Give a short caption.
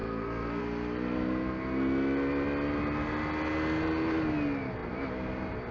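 KTM RC 125's single-cylinder engine running at a steady note.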